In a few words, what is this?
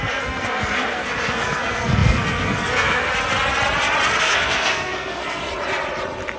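model jet turbine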